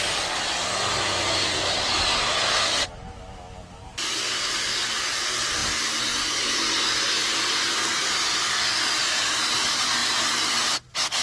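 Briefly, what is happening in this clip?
Lawn power equipment running steadily at high speed with a loud, even whooshing motor noise.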